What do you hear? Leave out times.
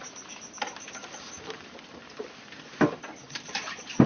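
Scattered light knocks and clicks of fishing gear and a plastic cooler box being handled on a wooden boat.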